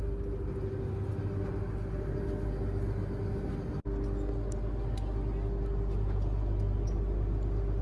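A tour boat's engine running steadily under way: a low drone with a steady hum over it. It breaks off for an instant about four seconds in and comes back a little louder.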